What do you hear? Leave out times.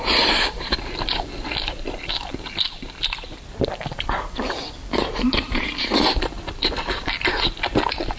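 Close-up eating sounds: biting into and chewing soft charred green peppers in sauce and mouthfuls of black rice, a dense run of wet smacks and crunches.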